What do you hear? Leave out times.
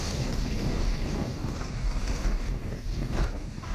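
Mountain bike running fast down a dirt trail, heard through a GoPro Hero5 Black's microphone: steady wind rush on the mic over tyre noise on the dirt, with frequent knocks and rattles from the bike over bumps.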